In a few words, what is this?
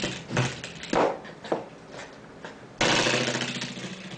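door stopper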